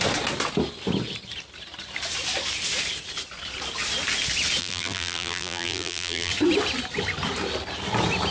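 Ducklings splashing and paddling in a tub of water, with short, high peeping calls scattered throughout.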